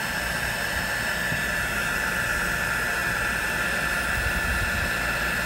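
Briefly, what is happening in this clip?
Small handheld heat gun running steadily, a fan whine over the hiss of blown air, as it remelts the top of a container candle to fill holes in the wax.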